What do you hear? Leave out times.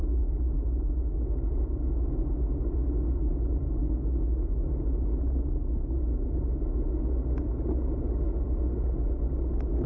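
Steady rumble of wind buffeting a handlebar-mounted camera's microphone, mixed with bicycle tyre noise on asphalt while riding.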